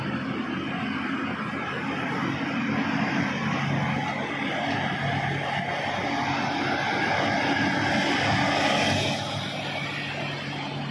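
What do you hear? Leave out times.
Diesel engine of a Caterpillar 240-ton mining haul truck running under load as the truck drives slowly, a steady low drone that swells louder a couple of times.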